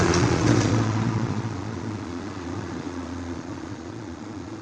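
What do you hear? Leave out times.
A motor vehicle driving past.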